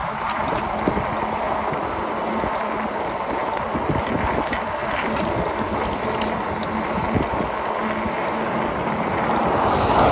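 Wind buffeting the microphone and tyre rumble while an e-bike rides over cracked asphalt, with small knocks from the bumps and a faint steady hum underneath.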